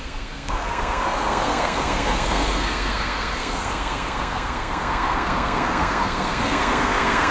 yokohama, harbour park, traffic sign
Traffic on the street in the evening.
The bird like sound of two traffic signs followed by a warning sign. Unfortunately a windy day.
international city scapes - topographic field recordings and social ambiences